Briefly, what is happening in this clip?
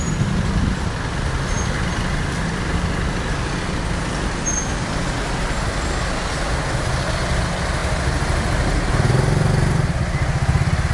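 Engine and road noise from the open rear of a moving songthaew pickup taxi in traffic: a steady low engine drone that swells and eases with the throttle, over tyre and traffic noise.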